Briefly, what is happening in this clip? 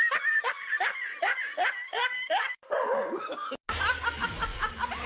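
Hard laughter in quick repeated pulses.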